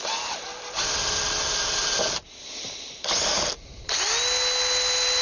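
Cordless drill with a twist bit boring holes through pieces of rubber floor mat. It runs in separate bursts: a short one, a run of about a second and a half, a brief blip, then a longer run near the end whose motor whine rises and settles to a steady pitch.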